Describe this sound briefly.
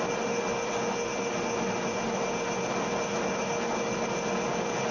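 RIDGID K-50 sectional drain-cleaning machine running steadily, its motor whining as the spinning cable is fed into a blocked floor drain.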